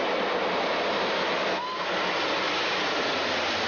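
Canadair water bomber flying low overhead, its twin engines making a loud steady noise. The sound dips briefly about two seconds in.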